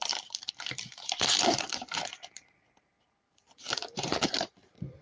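Trading cards and foil pack wrappers being handled: crinkling, tearing and sliding rustles in two spells with a short pause between them.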